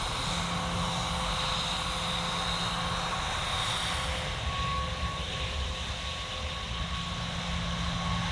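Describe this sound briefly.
Twin turbofan engines of a Bombardier Global 6000 business jet running at low power as it taxis and lines up, a steady jet whine with several held tones.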